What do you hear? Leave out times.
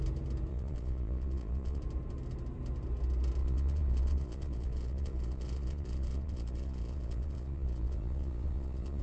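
Caterpillar diesel engine of a Denning Phoenix low-floor bus heard from inside the passenger cabin while the bus drives: a steady low engine drone over road noise, its pitch rising and falling a few times as the bus speeds up and slows.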